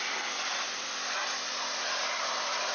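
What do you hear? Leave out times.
Pressure washer jet hissing steadily as it sprays a car's rear panels.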